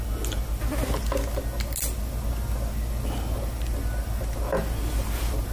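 Opened mechanical washing machine spin timer running on its spring after being switched on: faint clicks from its plastic gear train, the sharpest about one and a half seconds in, over a low steady hum.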